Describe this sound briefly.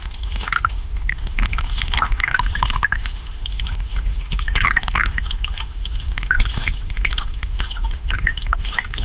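Hatchery outflow stream water heard from underwater: a steady low rumble of the current with gurgling bursts and scattered clicks and ticks.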